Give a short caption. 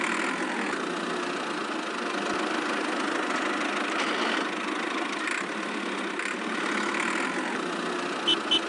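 Small electric motor and plastic gearbox of a homemade miniature tractor running steadily, driving its rotary blade.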